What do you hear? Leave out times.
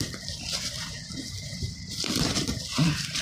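Hands handling a cardboard board-game box.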